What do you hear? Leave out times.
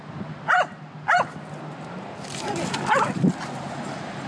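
German shepherd barking.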